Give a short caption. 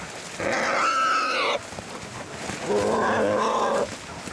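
Wild hog, caught and held by hunting dogs, squealing.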